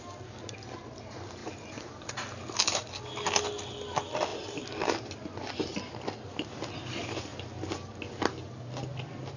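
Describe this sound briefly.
A person biting and chewing a samosa close to the microphone: scattered crunches, crackles and wet mouth clicks of the crisp fried pastry, over a low steady hum.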